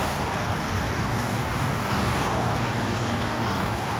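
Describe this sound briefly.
Inline skate wheels rolling over rough, cracked asphalt: a steady rolling hiss, mixed with wind on the microphone.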